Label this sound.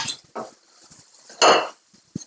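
lamp socket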